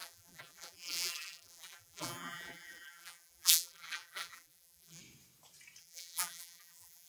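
Handling noise from a plastic water bottle: rustling, then sharp clicks and crackles of the cap and thin plastic about halfway in, followed by quieter sounds of drinking.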